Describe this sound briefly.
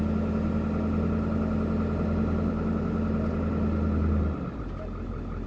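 Ambulance engine drone heard from inside the cab as the vehicle pulls away and turns.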